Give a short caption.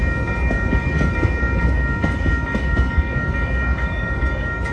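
Passenger train rolling along the track: steady rumble of wheels on rail with scattered clicks over the rail joints and a steady high whine held throughout.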